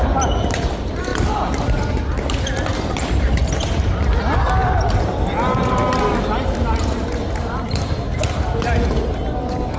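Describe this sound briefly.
Badminton rackets striking a shuttlecock, with sharp clicks scattered through.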